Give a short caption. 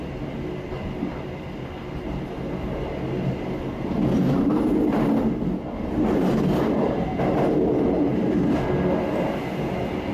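Train running along the track.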